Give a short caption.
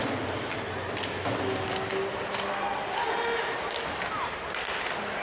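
Hockey rink sound of a goal: a sharp crack of the puck off the post.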